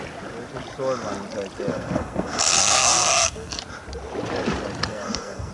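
Water splashing against the side of the boat, loudest in one hiss-like burst about a second long near the middle, with low voices murmuring around it.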